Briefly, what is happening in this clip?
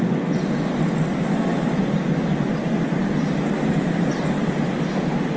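Steady, even rushing background noise with no pauses, with faint short high chirps scattered through it.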